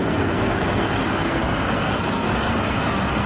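A double-decker city bus driving past in street traffic: steady engine and road noise, loud and even throughout.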